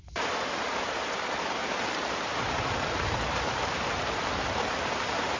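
Steady heavy rain falling, an even hiss that starts a moment in and cuts off abruptly shortly before the end.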